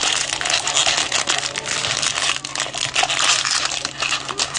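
Foil trading-card pack crinkling and tearing as hands rip it open: a dense, continuous crackle of rapid small crinkles.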